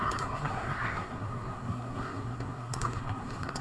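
A few faint, scattered clicks of a computer keyboard and mouse over a steady low hum.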